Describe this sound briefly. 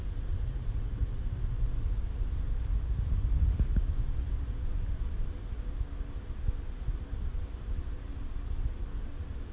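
Steady low rumble with a faint hum from aquarium pumps and circulating water, swelling and easing slightly in loudness.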